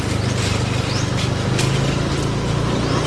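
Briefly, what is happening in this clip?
Small motorbike engine running at low speed, its pitch rising a little and easing back a few times as the throttle changes.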